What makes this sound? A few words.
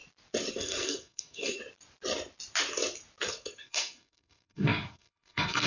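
plastic toy pieces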